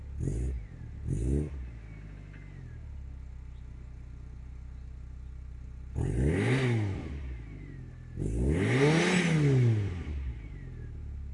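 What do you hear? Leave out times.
1992 Volkswagen Polo Mk2F's 1.0-litre four-cylinder single-point-injection engine, heard at its stock exhaust tailpipe.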